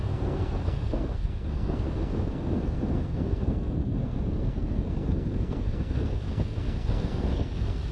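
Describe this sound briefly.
KTM 1290 Super Duke's V-twin engine running at road speed under heavy wind noise buffeting the microphone.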